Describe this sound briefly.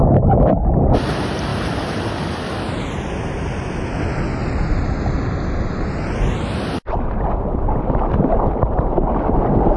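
Whitewater churning and wind buffeting a surfboard-mounted action camera in a wipeout.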